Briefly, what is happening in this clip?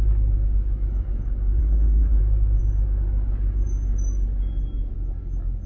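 2004 Range Rover HSE's 4.4-litre V8 and tyres making a steady low rumble as it creeps along a rough dirt trail, heard from inside the cabin.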